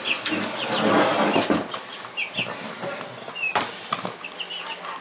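Young chicks, about three and a half weeks old, peeping in short high chirps, with a rushing noise about half a second in and a couple of sharp knocks.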